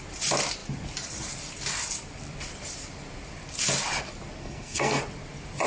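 Chef's knife chopping scallions into short sections on a bamboo cutting board: about five separate chops, roughly one a second.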